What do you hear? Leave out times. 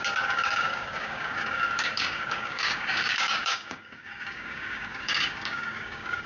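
Marbles rolling and clattering through a plastic marble-run track and swirling around plastic funnel bowls. It is a busy run of clicks and rattles, with a steady whirring tone at times.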